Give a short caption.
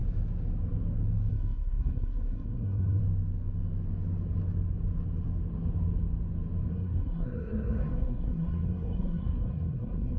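Inside the cabin of an Airbus A319 at takeoff.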